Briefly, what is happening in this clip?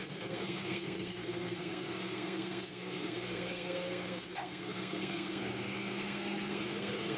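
Electric centrifugal juicer running steadily with a motor hum and a high whine while celery is pressed down its feed chute.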